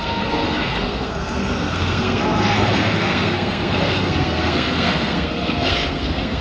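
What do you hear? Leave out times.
Jet takeoff noise from a four-engine Boeing 747 at full takeoff thrust.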